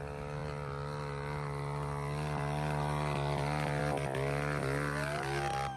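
Pit bike's single-cylinder engine working hard up a steep dirt hill, holding a high, slightly wavering pitch and growing louder as it comes closer. Near the end it revs up sharply, then drops off.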